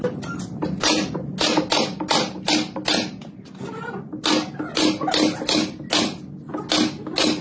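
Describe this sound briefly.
Pneumatic nail gun firing about twenty times in quick runs, each shot a sharp snap as it drives a nail through a thin pine strip into the wooden panel.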